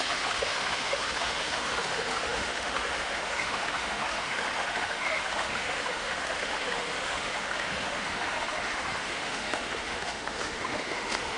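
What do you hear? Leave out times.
Shallow woodland stream running and babbling over stones in a steady rush, with light rain falling on the water.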